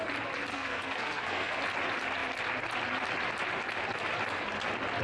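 Audience applauding steadily, dense clapping from a crowd.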